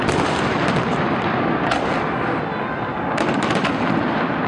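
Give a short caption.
Fireworks display: aerial shells bursting in quick succession, many sharp bangs close together over a continuous din.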